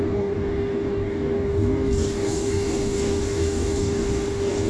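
A steady machine-like hum on one tone with an even hiss under it; the hiss turns brighter and higher about two and a half seconds in.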